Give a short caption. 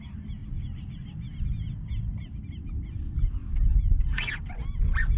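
Animal calls.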